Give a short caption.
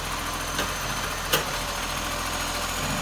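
Diesel engine of a side-loader garbage truck running at idle, with scattered knocks and clanks.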